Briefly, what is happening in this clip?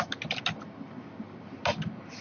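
Typing on a computer keyboard.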